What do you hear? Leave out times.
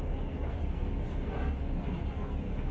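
Passenger train running, heard from inside the carriage: a steady low rumble of wheels on rails with scattered clacks.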